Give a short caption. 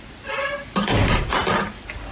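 Handling noises from an opened Fitbit Aria bathroom scale.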